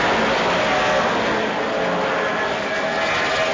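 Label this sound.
race car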